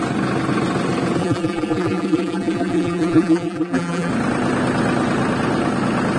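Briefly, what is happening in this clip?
Tractor engine running steadily with a fast rattling chug.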